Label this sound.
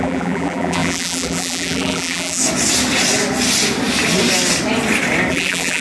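spatula scraping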